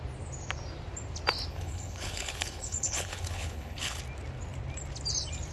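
Outdoor ambience with brief chirps from small birds, a few sharp clicks, and a low steady rumble underneath.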